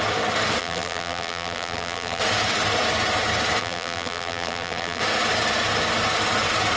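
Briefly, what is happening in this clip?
Crane-hung vibratory pile hammer shaking a large steel casing down into the ground, a loud, steady, fast rattling buzz that holds without a break.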